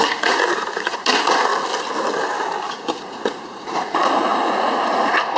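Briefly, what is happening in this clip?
Skateboard wheels rolling over rough asphalt, with sharp clacks of the board striking the ground during tricks.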